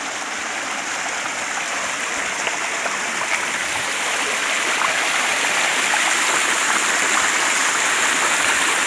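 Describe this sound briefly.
Water rushing and splashing down a narrow rocky channel in a small waterfall.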